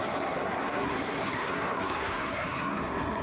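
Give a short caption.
Small electric gear motors of a wired remote-control toy excavator whirring steadily as it works its arm and bucket.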